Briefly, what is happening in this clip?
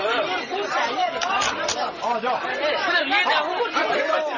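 Several people talking loudly at once in Korean, their voices overlapping in an argument.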